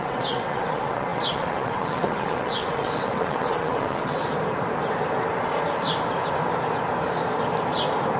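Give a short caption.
Small songbirds chirping.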